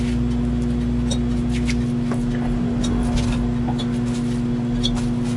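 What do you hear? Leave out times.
Bean sprouts being plucked from a damp paper towel and dropped into a glass bowl by hand: faint rustles and soft ticks.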